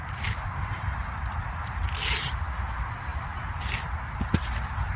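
Grass being pulled and torn up from the turf: four short rustling tears, about a second and a half apart, over a steady low rumble.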